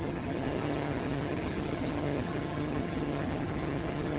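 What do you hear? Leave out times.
MTR M-Train electric metro carriage, heard from inside, running and braking into a station.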